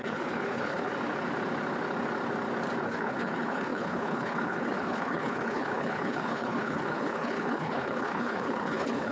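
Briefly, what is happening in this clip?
Scania V8 diesel truck engine idling with a steady, even running sound.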